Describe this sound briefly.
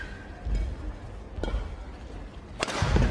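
Badminton rally.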